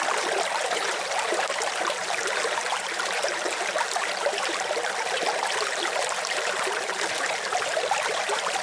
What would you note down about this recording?
From the mountain lake called Akna Lich (alt: 3025m), a small stream is flowing.